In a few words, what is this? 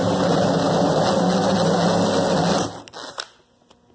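drill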